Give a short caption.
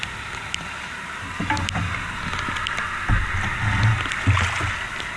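Floodwater sloshing and splashing in a flooded street gutter, with scattered clicks and low bumps.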